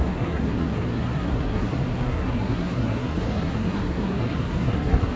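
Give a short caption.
Steady city street noise: a deep traffic rumble with the hiss of tyres on wet streets above it, and no single event standing out.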